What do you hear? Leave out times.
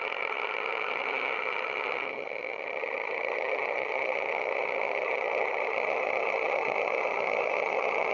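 Recorded diesel railbus engine sound from a Loksound 5 DCC sound decoder, played through the small speaker inside a Heljan railbus model as it moves off and runs along the track.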